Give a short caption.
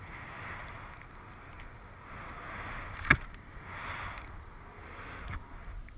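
Skis hissing through deep fresh powder snow, swelling and fading with each turn.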